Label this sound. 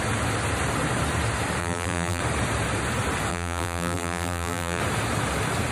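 stream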